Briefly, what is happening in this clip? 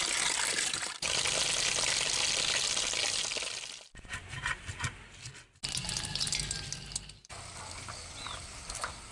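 Several short kitchen clips cut together, with clicks and wet handling sounds.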